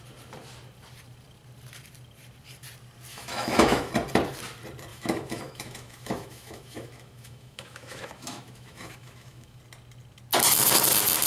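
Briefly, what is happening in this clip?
MIG welder laying weld beads on steel.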